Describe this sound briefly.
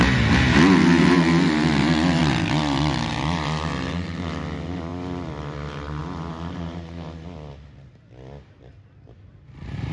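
Dirt bike engines revving with wavering pitch and pulling away, each one fading off: two in turn.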